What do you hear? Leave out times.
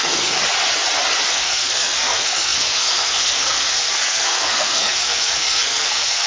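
Water rushing down a backyard pool water slide and pouring into the pool.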